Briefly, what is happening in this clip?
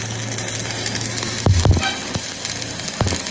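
Electric arc welding on a broken engine crankshaft: the arc's steady sizzling crackle.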